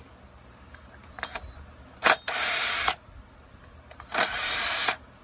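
Handheld cordless power tool run in two short bursts, each under a second, about two seconds apart, with a few light clicks shortly before the first.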